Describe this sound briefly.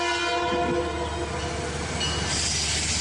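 Metro-North commuter trains sounding their horns.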